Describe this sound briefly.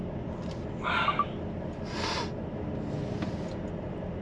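Articulated lorry's diesel engine running steadily, heard from inside the cab as it starts to move off in the queue.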